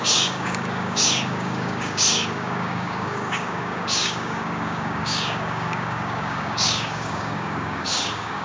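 Steady low hum of motor traffic, with short high bird chirps repeating every second or two.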